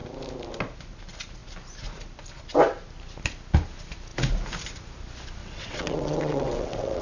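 Yorkshire Terrier puppies play-growling as they wrestle: a short growl at the start and a longer, louder one from about five and a half seconds in. Between them come a brief higher call about two seconds in and a few sharp knocks.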